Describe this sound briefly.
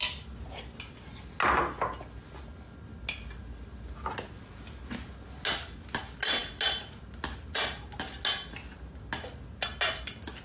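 Metal utensil clinking and knocking against a stainless steel mixing bowl while salad is tossed in it.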